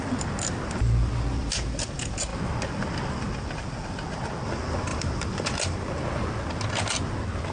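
Hand tools and small metal parts clicking and tapping as they are handled: about a dozen sharp, scattered clicks, with a short low thump a little over half a second in.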